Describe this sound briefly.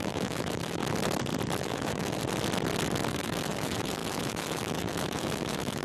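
Scooter wheels rolling fast on asphalt: a loud, steady rolling noise picked up through the tablet pressed against the scooter.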